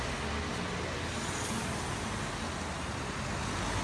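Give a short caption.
City street traffic passing close by: cars, a motor scooter and a bus drive past.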